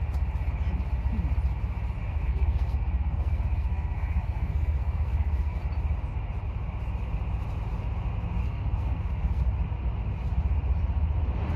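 Steady low rumble of a moving passenger train, heard from inside the carriage; it cuts off suddenly near the end.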